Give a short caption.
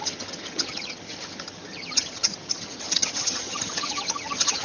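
Japanese quails pecking feed from a ceramic bowl: irregular sharp clicks of beaks on the bowl and in the straw.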